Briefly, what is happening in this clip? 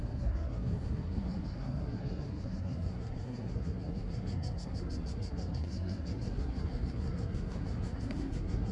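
Cicadas singing, a high, rapidly pulsing buzz, over a steady low outdoor rumble.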